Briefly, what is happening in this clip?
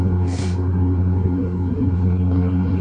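Steady low rumble of an idling diesel passenger train, with a few brief faint clicks over it.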